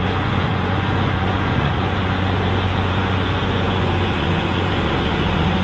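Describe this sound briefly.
New Holland T9.450 tractor's diesel engine pulling a weight sled under steady heavy load. It grows gradually louder as the tractor comes closer.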